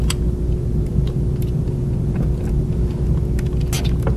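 A few faint, scattered plastic clicks as a nylon zip tie is threaded around two cables and pulled snug, over a steady low hum.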